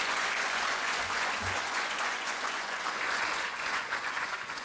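Audience applauding at the end of a talk, many hands clapping together, loudest at first and slowly dying down.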